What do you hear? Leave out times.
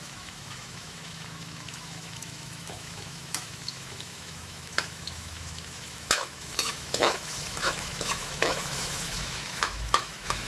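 Sliced okra frying in oil in an aluminium wok, a steady sizzle throughout.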